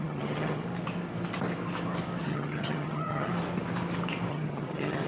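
Close-miked mukbang eating sounds: people chewing mouthfuls of pancit noodles and chicken fillet, with metal forks and spoons clicking on the food, one sharper click about a second in. A steady low hum runs underneath.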